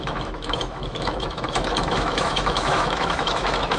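Electric anchor windlass paying out chain to lower the anchor: a steady low motor hum under a fast, continuous clatter of chain links running over the gypsy.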